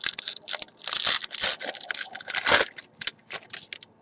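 Trading-card pack wrapper being torn open and crumpled in gloved hands: a busy run of crinkling and ripping that dies down near the end.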